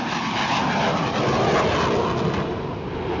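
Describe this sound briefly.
Twin Pratt & Whitney F100 turbofans of an F-15C Eagle at high power with the afterburners lit, a loud jet roar full of crackle that falls in pitch as the jet passes.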